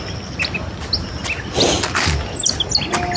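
Young chicks peeping: scattered short, high chirps that come thicker towards the end, with a brief rustle a little over halfway through.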